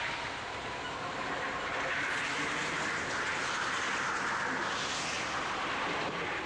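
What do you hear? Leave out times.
Go-kart running flat out on an indoor track, heard from its onboard camera: a continuous rush of motor and tyre noise that swells and dips a few times as the kart goes from straights into corners.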